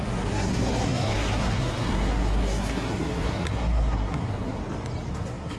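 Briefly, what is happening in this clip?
Street traffic noise: a car passing along the street.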